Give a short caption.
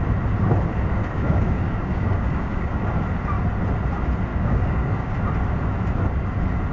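Steady low rumble of an electric train running at speed, heard from inside the carriage: wheels on rails with a few brief knocks here and there.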